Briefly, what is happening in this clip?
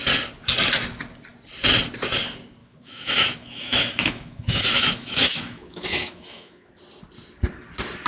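Scattered clicks and knocks as hot sauce is poured onto a metal tablespoon.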